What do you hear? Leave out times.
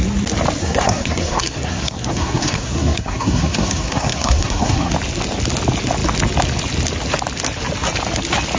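Food bubbling in a cooking pot: a steady hiss with many small crackles and pops.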